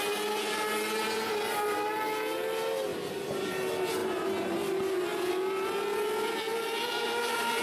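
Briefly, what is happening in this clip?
600cc micro sprint cars racing, their motorcycle engines running flat out at high revs.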